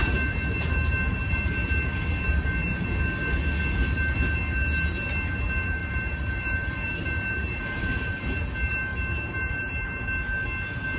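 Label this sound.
freight train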